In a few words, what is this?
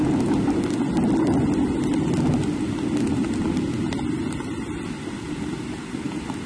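rain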